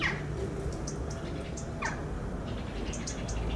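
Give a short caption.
House sparrows chirping.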